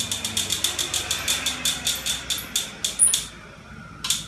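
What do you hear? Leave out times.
Homemade magnet crankshaft engine, driven by a small electric motor off a 24 V battery, running with a fast, regular clicking.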